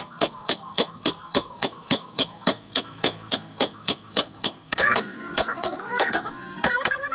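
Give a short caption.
Hand hammers striking a red-hot leaf-spring blade on a steel post anvil during forging.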